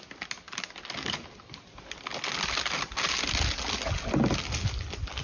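Scattered clicks, knocks and crinkling of camping gear and boats being handled as a canoe and kayak are loaded, busiest in the second half, with a low rumble under it.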